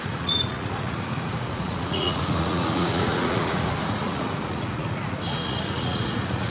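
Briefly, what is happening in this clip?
Busy road traffic and a crowd's voices, with short vehicle horn toots now and then.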